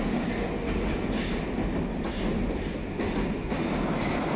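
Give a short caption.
Moscow Metro train running between stations, heard from inside the car: a steady rumble of wheels and running gear.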